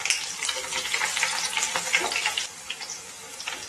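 Fresh curry leaves sizzling and crackling in hot oil in a stainless steel kadai, with mustard seeds, garlic and dried red chillies: a tempering for tomato pickle. A soft hiss with small pops that dies down after about two and a half seconds.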